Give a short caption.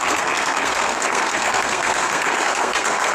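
Audience applauding steadily, a dense patter of many hands clapping.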